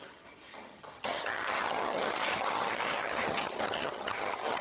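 A group of children clapping their hands, breaking out suddenly about a second in as a dense patter of claps after a few light taps.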